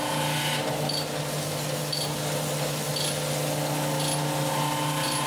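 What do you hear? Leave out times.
Sunnen CV-616 cylinder hone running a final pass in an engine block's cylinder bore to take out the last couple of tenths of a thousandth for piston clearance.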